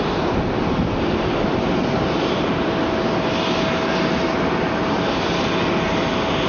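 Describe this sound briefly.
Airbus A380's four Rolls-Royce Trent 900 turbofans climbing out after take-off.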